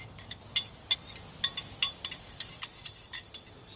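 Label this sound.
spoon and mug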